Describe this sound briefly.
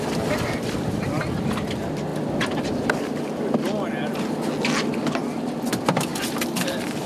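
A boat's engine drones steadily while the boat sits offshore, with sharp clicks and knocks of fishing tackle and gear handled on deck scattered through. Indistinct voices can be heard under it.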